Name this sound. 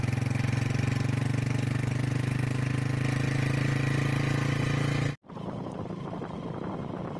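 motorcycle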